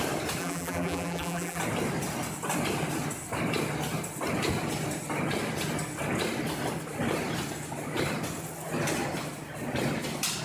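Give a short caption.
Corrugated cardboard partition machinery running: a steady motor hum under frequent, irregular clacks and knocks.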